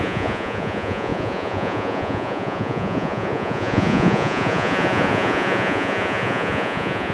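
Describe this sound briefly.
Ocean surf washing onto a beach.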